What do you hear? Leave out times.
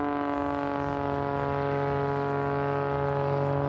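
Propeller-driven aerobatic airplane's engine running hard overhead, its pitch slowly shifting as it manoeuvres.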